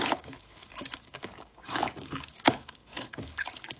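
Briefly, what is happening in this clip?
Clear purple slime packed with small clear beads being squeezed and kneaded by hand.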